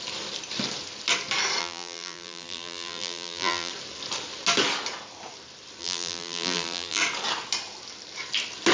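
Metal ladle stirring and scraping chopped vegetables sautéing in an aluminium idli pot, in irregular strokes about a second apart, some with a brief metallic ring, over a faint sizzle of frying.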